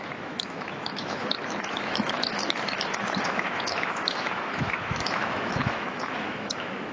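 Crowd applause of many scattered hand claps, building and then dying away near the end, with a few dull thuds of a tennis ball bounced on the clay court before a serve.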